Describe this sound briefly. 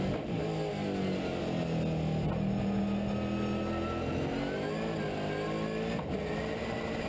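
Holden V8 Supercar's V8 race engine heard from inside the cockpit, revving up and down as the car accelerates and slows through the corners: the pitch climbs and drops back again and again through gear changes.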